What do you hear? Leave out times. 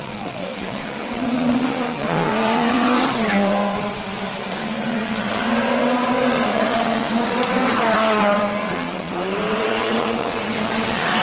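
Racing cars' engines revving hard and dropping back again and again as they accelerate and brake through tight turns, with tyres squealing several times.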